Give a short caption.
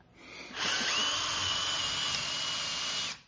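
Ryobi 18V cordless drill boring a pilot hole into the wall.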